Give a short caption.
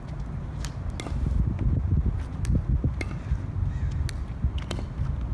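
Pickleball rally with homemade plywood paddles.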